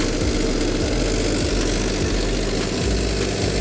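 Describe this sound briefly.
Mahindra 475 DI SP Plus tractor's diesel engine running steadily while it drives a rear-mounted rotavator through the soil.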